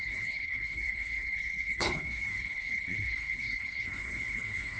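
A cricket's continuous high-pitched trill, with one sharp click about two seconds in.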